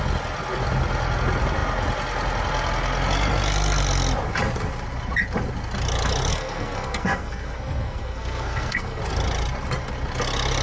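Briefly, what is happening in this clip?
Tractor engine running steadily under load as its front dozer blade pushes through soil and tree roots, the engine note swelling several times as the blade bites. Scraping and cracking of soil and roots, with a few sharp knocks.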